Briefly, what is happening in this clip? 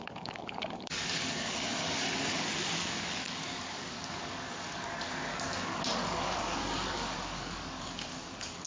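Rain falling and rainwater running.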